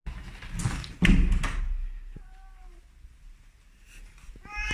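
Rustling and a sharp thump about a second in, then a short faint meow. Near the end a Korat cat starts a long, loud meow.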